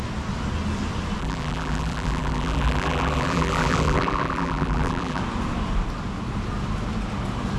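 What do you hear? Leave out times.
Street traffic: steady car engine and tyre noise.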